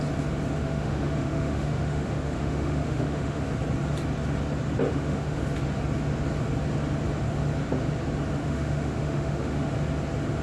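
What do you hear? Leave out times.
Steady background hum with a low drone running throughout.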